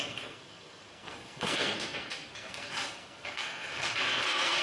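A Chevy C10 pickup being let down off its stands with a floor jack onto freshly heat-lowered coil springs: a sudden clatter of metal about one and a half seconds in, a few knocks, then a longer grating, rolling noise near the end as the jack is worked and moved on the concrete.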